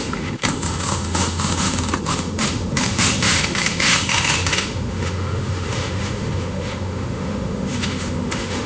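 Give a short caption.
Scissors cutting through a yurt's foil-faced insulation and fabric side cover.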